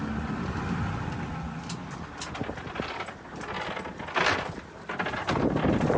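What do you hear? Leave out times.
Small passenger boat under way at sea: its engine runs steadily under a loud rush of wind and water, with scattered knocks and rattles from the hull and canopy frame on choppy water.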